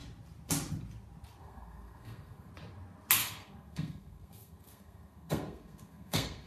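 Sharp plastic clicks and knocks from the joint of a plug-together segmented hula hoop with push-button connectors, as the segments are pressed and worked into each other by hand. There are about five clicks, the loudest about three seconds in, with soft handling rustle between them.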